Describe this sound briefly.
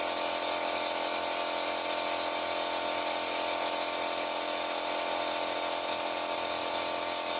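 Toyota Yaris four-cylinder engine running at a steady speed with an unchanging hum and hiss while engine-cleaning fluid is drawn into its intake.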